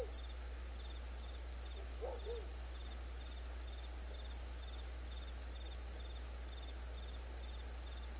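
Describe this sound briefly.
Crickets chirping in a steady, rapidly pulsing trill, with a few faint short chirps underneath.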